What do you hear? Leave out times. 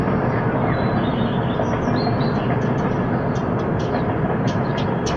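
Morning birdsong: several small birds chirping and singing.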